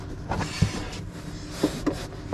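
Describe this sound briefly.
Hands pressing and smoothing a spray-glued headlining panel against a yacht's cabin ceiling: irregular rustling of the fabric with a few short soft knocks.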